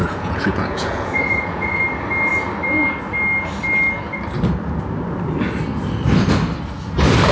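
Tram door warning beeping, about seven short high beeps at roughly two a second, over the tram's steady running noise. A short, loud rushing thump comes near the end.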